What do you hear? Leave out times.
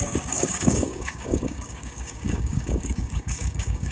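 John Deere 60 tractor's two-cylinder engine running under load with an even, rapid popping beat as it pulls a working grain binder, the binder's mechanism rattling along.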